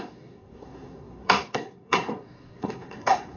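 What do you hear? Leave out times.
A spoon clinking and scraping against glass baking dishes as sauce is spread.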